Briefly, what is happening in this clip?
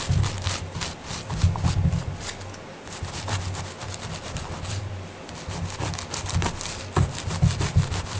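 Very long stiletto nails scratching and rubbing through hair and over the scalp: a quiet, continuous crackle of many fine scratches, with soft low bumps as the hands move over the head.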